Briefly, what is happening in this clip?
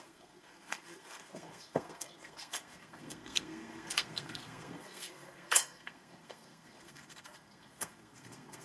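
Hand tools clicking, clinking and scraping on the steel parts of a child's bicycle as it is taken apart: a screwdriver on the chain-guard screws and a ring spanner on the brake nuts, with scattered sharp taps.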